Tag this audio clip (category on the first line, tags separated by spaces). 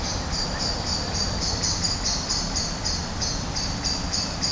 Soundscapes > Nature
data-to-sound alice-holt-forest raspberry-pi field-recording weather-data soundscape artistic-intervention phenological-recording natural-soundscape modified-soundscape sound-installation Dendrophone nature